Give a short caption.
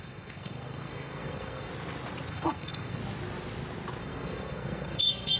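Small motor scooters running at low speed as they edge past one after another, the engine sound swelling as they come close.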